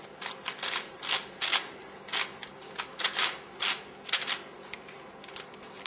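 Plastic layers of a Crazy 3x3 Venus twisty-puzzle cube clacking as they are turned quickly, over and over, in a down-down-up-up sequence. There are about a dozen sharp clacks, thinning out about four and a half seconds in.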